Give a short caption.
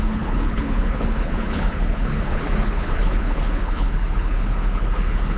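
Steady low rumble of buses and road traffic.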